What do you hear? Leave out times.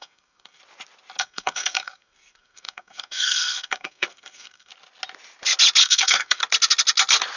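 Metal hinges, screws and wood pieces being handled on a plywood workbench.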